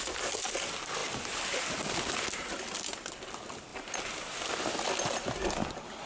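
Dry twigs and brush crackling and snapping against clothing and a backpack as someone pushes through dense forest undergrowth: a steady run of quick, irregular crackles and rustles.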